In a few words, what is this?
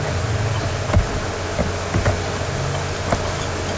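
room tone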